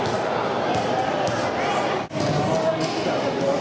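Indistinct shouting and chatter of players and spectators at an indoor soccer game, echoing in a large hall, with a soccer ball thudding off feet a few times. The sound drops out briefly a little past two seconds in.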